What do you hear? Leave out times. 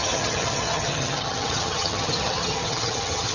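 A raw ground-beef patty frying in oil in a nonstick skillet, with a steady sizzle.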